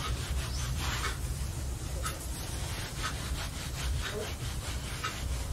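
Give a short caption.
Makeup brush sweeping powder blush over the cheek, a faint soft rubbing in a quick series of short strokes.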